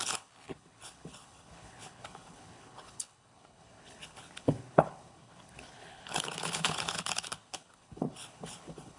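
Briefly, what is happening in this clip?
A deck of tarot cards being shuffled by hand.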